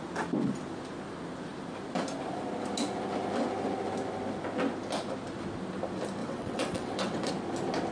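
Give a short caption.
Scattered small metallic clicks and taps of bolts, washers and nuts being fitted by hand through steel slotted angle corner plates on the back of a TV.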